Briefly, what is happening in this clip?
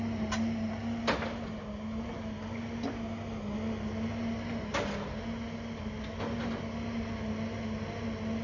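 Heavy equipment's diesel engine running steadily under a grapple as it tears the boom off a scrapped Timbco feller buncher. Scattered heavy metal clanks and knocks come from the steel being wrenched loose.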